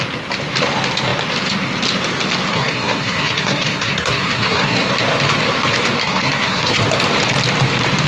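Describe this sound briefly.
Hornby Class 60 model locomotive hauling a long train of model wagons along the layout track.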